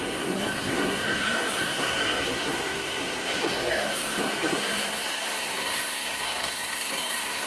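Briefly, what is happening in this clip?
A České dráhy InterPanter electric multiple unit pulling out.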